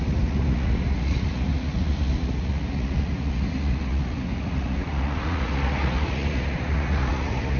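Distant jet airliner on approach, a steady low rumble mixed with wind noise on the microphone.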